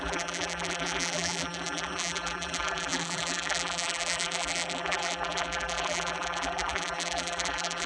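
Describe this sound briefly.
Floatplane turboprop engines and propellers running steadily and loudly, as a Twin Otter floatplane taxis on the water.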